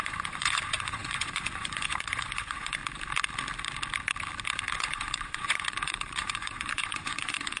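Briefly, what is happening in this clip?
Dirt bike engine running while riding a muddy trail, heard from a helmet-mounted camera, with a dense, irregular crackle over it.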